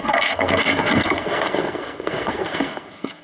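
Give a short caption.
A boxy vintage film device handled close to the microphone.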